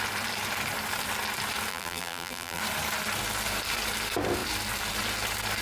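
Pork loin slices sizzling in a frying pan in sake and freshly poured soy sauce, a steady hiss. One short clink about two-thirds of the way through.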